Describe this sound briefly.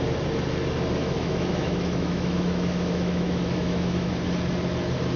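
New Holland farm tractor's diesel engine idling steadily, with an even low drone.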